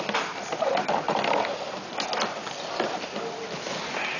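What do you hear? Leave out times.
Homemade, hand-cranked sewing machine built from cams, string linkages and aluminium hanger wire, being turned over. Its mechanism clicks and clunks irregularly.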